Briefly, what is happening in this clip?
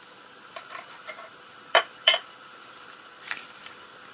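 Sharp metal clicks and clinks as an opened tinplate fish can and its lid are handled against a plate.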